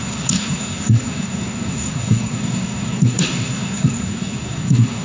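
Computer mouse clicks and small taps as a block is dragged and dropped on screen: a handful of faint, short clicks at irregular intervals.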